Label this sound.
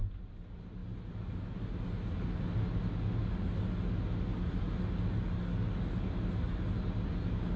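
excavator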